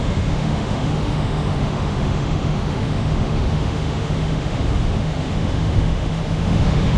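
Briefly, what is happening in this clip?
Heavy diesel farm machinery running steadily at harvest, a constant low engine hum under a broad wash of machine noise.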